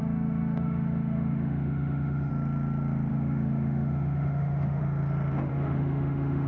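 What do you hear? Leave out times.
Engine of a Thomas 25GT mini tracked skid steer running steadily while the machine stands still.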